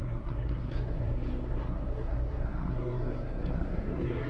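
Motorcycle engine running steadily at low speed, an even low hum with no revving.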